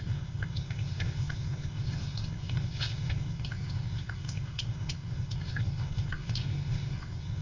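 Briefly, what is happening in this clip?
A steady low hum from aquarium equipment, with scattered light drips and clicks of water.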